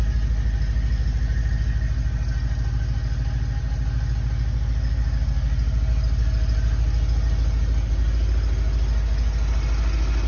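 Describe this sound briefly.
The V8 engine of a 1953 Ford F100 pickup idling steadily.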